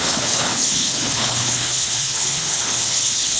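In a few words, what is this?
spray gun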